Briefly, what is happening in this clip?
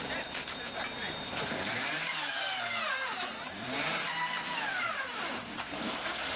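Fire hose streams spraying water onto a burning structure and scrap pile, a steady hiss with scattered crackles and knocks.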